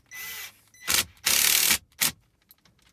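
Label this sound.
cordless drill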